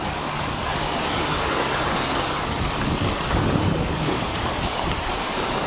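Waves breaking in the shallows with wind buffeting the microphone: a steady, heavy rush of noise with a low rumble.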